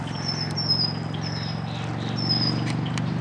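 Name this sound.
bird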